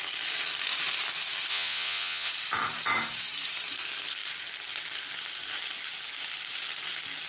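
Sliced onions sizzling in hot coconut oil in a nonstick frying pan while being stirred with a wooden spatula. Two short knocks of the spatula against the pan about two and a half seconds in.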